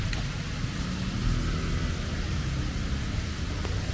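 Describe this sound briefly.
Steady city street traffic noise, mostly a low hum of vehicle engines and tyres with no single event standing out.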